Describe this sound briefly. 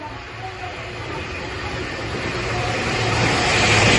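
Nankai electric train passing through the station at speed without stopping.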